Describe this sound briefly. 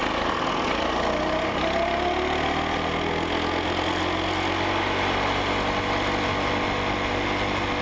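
Small single-cylinder go-kart engine running on the move.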